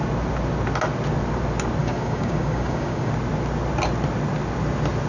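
Small hand tools clicking against a circuit board during desoldering: one sharp click about a second in, another about three seconds later, and a few faint ticks, over a steady low hum.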